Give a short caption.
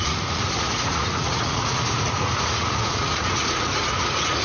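Small narrow-gauge plantation diesel locomotive running steadily as it passes close by, its steel skip wagons rattling over the rails, with a steady high whine over the engine's low rumble.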